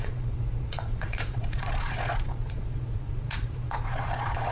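A reassembled Penn Spinfisher 704Z spinning reel being cranked by hand as a post-service test: a soft whir of the turning rotor and gears, broken by a few sharp clicks from the handle and reel body, the loudest about three and a half seconds in.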